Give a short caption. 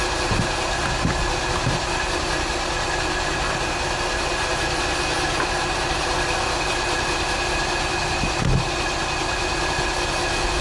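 Scattered sharp metal clicks and knocks from locking pliers and a screwdriver working at a small plastic Mikuni fuel pump to pry it open.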